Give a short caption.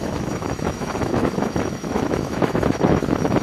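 T-45 Goshawk trainer jet's Rolls-Royce Adour turbofan running on deck.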